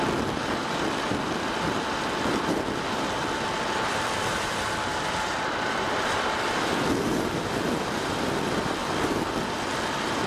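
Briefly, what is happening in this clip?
Onboard recording from an electric RC Bix3 glider in flight: a steady motor and propeller whine, with wind rushing over the microphone.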